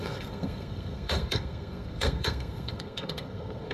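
Click-type torque wrench going off twice as it reaches its set torque on the rear brake caliper bolts: two sharp double clicks about a second apart, followed by a few lighter ticks.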